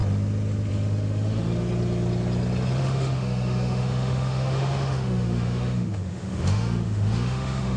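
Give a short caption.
Jeep 4x4 engines labouring while rock crawling up a ledge.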